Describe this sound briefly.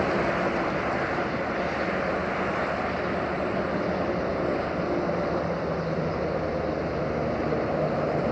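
Sulzer-engined 060-DA (LDE2100) diesel-electric locomotive running steadily as it hauls a freight train slowly forward, with the engine whistle this class is known for.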